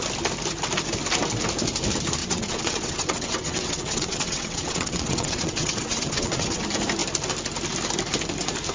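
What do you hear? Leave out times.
Steady wash of wind and sea noise on an open fishing boat, with a low engine drone underneath.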